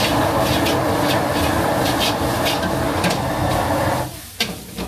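Pre-cooked rice being stir-fried in a wok: a loud steady sizzle with the metal spatula scraping and clacking against the wok about twice a second. The noise drops suddenly about four seconds in, and a few sharp clicks follow.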